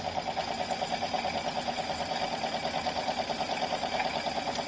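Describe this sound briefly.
Handmade model saddle steam engine running steadily, with a rapid, even mechanical beat.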